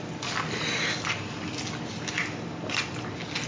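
People eating: chewing, and a plastic fork twirling spaghetti in a plastic takeout tray, with several soft, short clicks and scrapes.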